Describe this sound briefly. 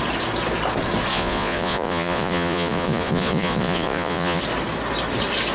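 Fingers rubbing and smearing wet oil paint across a canvas: a soft, wet smudging with scattered small taps and knocks.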